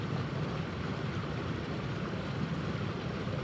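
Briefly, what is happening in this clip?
Steady rush of river water running over a riffle.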